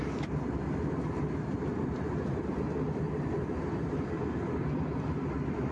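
Steady engine and airflow noise of a jet airliner in flight, heard inside the passenger cabin.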